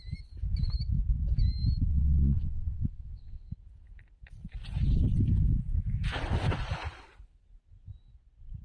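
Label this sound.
wind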